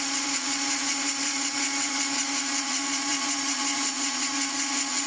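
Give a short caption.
Dremel-type rotary tool driving a belt-driven home-made tool post grinder spindle on a 7x mini lathe, running at a steady whine without a break while a small grinding point in the spindle grinds the lathe's chuck jaws.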